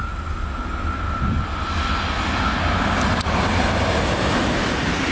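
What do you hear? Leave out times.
DB class 182 Taurus electric locomotive with a rake of regional coaches approaching and passing at speed.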